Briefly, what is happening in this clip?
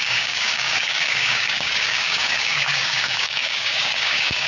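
Chicken wings sizzling steadily in hot oil in a nonstick frying pan.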